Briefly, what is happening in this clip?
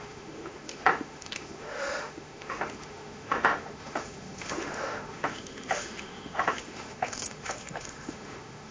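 Close-miked eating of rice and fish curry by hand: wet mixing of rice and gravy with the fingers, chewing and bites, with short smacks and clicks throughout.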